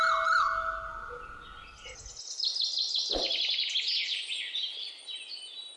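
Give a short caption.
Small birds chirping and twittering in repeated bursts.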